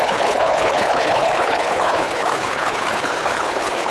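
A large audience applauding, with cheering voices swelling in the first two seconds.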